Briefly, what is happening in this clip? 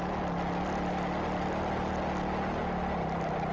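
Enduro motorcycle converted to a snowbike with an Impersled 3000 Pro track kit, its engine running steadily under load while the track churns through snow; the engine note wavers slightly now and then.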